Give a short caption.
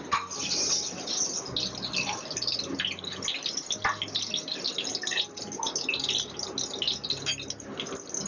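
Hot oil sizzling and crackling in a frying pan of fried boiled eggs as they are spooned out into curry gravy, with a few sharp clicks of a spatula against the pan.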